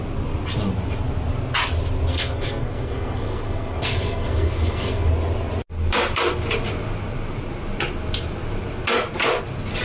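Sharp knocks and clatters of dishes against a plastic mixing bowl as chopped green chilli and onion are tipped in, the loudest coming in pairs just after halfway and near the end, over a steady low background rumble.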